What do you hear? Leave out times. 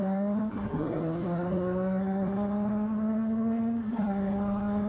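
2003 Kawasaki ZX-6R 636 inline-four sport-bike engine under way with wind noise.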